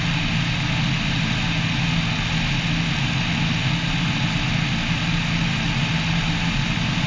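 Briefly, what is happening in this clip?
Microlight trike's rear-mounted engine and pusher propeller running steadily in cruise flight, with air rushing past the wing-mounted camera.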